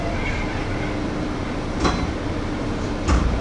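Cookware knocking at a stove, twice: once about two seconds in and louder a little over a second later, over a steady low hum and hiss.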